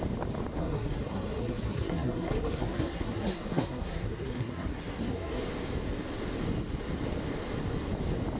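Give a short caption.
Mumbai suburban electric local train running at speed, heard from its open doorway: a steady, loud rumble of wheels on the rails with rushing air, and occasional light clicks.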